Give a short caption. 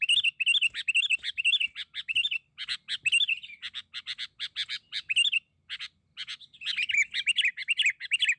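Sooty-headed bulbul (kutilang) calling.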